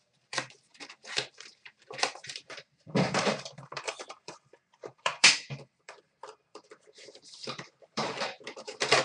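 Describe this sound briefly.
Hands opening a cardboard hockey-card box and pulling out its cards: irregular clicks, scrapes and rustling of cardboard and card wrapping.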